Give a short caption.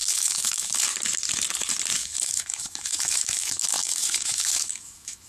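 Foil wrapper of a 2020 Topps Big League baseball card pack being torn open and crinkled by hand.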